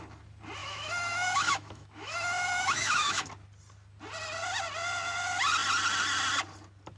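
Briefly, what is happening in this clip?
Axial UMG10 RC crawler's electric motor and geartrain whining in repeated throttle bursts, the pitch rising within each burst, with short pauses in between.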